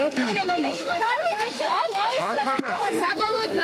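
Several voices talking loudly over one another: reporters crowding round and calling out questions at once.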